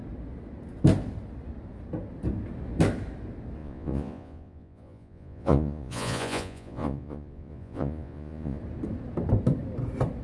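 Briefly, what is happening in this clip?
Long steel pry bar prising old wooden stair treads off their frame.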